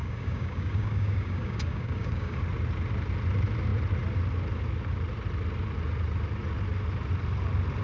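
Tractor engine running steadily with a low rumble while the tractor pulls a mounted plough through the soil.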